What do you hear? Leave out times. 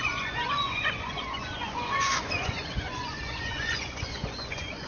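A large flock of gulls calling, with many short cries overlapping.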